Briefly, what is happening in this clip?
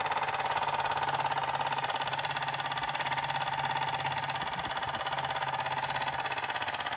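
L.J.S.M. toy oscillating steam engine running fast: a rapid, even beat with a steady hiss of steam.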